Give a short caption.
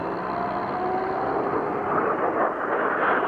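Small diesel locomotive of a narrow-gauge beach train running with its engine note rising and falling, over a clattery rumble of the train moving along the track.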